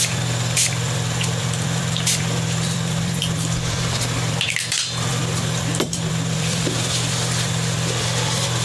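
Steady low hum throughout, with light clicks and taps from a small bottle of guitar polish being handled and dabbed onto a polishing cloth; a short cluster of clicks about four and a half seconds in and one sharper click a second later.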